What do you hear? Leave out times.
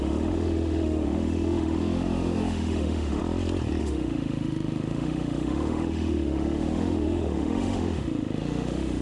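Off-road motorcycle engine running.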